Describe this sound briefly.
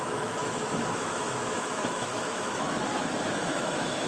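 Steady rushing noise of a gas stove burner under a pot of congee, with a few light clinks of a metal ladle against the pot.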